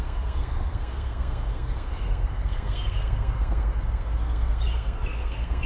Schloßpark Buch, Berlin - Schlossparkgraben, water outflow, ambience
Berlin, Schlosspark Buch. The water of river Panke feeds two ponds in the park, which is a natural reserve (Naturschutzgebiet) together with the nearby Buch forest.
(Sony PCM D50, DPA4060)
Berlin, Germany, 27 March 2019, 09:00